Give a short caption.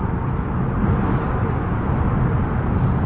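Steady low rumble of wind on the microphone on the deck of a sailboat under way.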